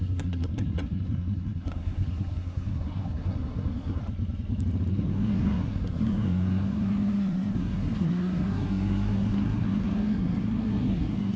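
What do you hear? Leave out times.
Kawasaki Brute Force 650i ATV's V-twin engine running under load while plowing snow.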